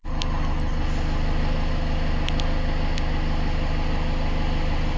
Sound effects > Other mechanisms, engines, machines
clip auto (23)
Avensis, Auto, Toyota